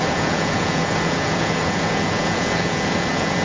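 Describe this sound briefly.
Helicopter cabin noise in flight: engine and rotor drone steadily with a constant low hum and a thin high whine above it, loud and unchanging.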